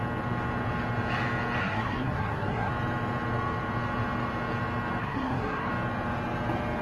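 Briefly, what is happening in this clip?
Electric hair clippers buzzing steadily, with a few faint clicks.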